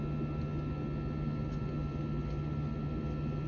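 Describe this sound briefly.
Airbus A321 cabin noise in flight, heard from a window seat: the jet engines and rushing air make a loud, steady drone with a strong low hum and a few faint steady whines above it, unchanging throughout.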